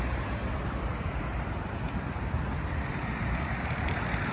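Steady outdoor background noise: an even rumble and hiss with no single event standing out.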